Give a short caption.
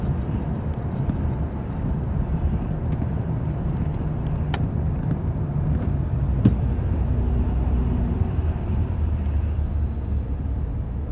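A 2005 Ford Explorer Sport Trac driving on a wet road, heard from inside the cab: a steady low rumble of engine and tyre noise.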